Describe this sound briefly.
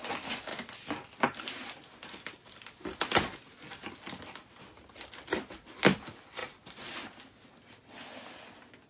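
Cardboard box being opened by hand: packing tape cut and torn off, card and packaging crinkling and scraping in irregular bursts.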